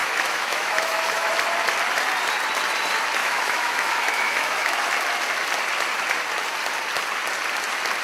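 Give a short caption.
Theatre audience applauding steadily, with a few voices calling out over the clapping.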